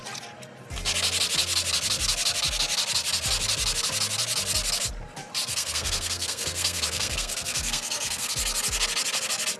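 Plastic headlight lens being wet-sanded by hand with 220-grit sandpaper: rapid back-and-forth scrubbing strokes. It starts about half a second in, breaks briefly midway, and stops shortly before the end.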